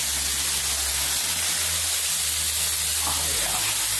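Runoff from the mountain top pouring down the rock face over a tunnel mouth as a thin waterfall: a steady splashing hiss of falling water.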